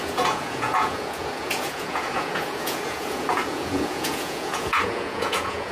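Small knife cutting through gourds held in the hand, with irregular sharp clicks and taps as the pieces drop into a steel plate. The loudest click comes about four and a half seconds in.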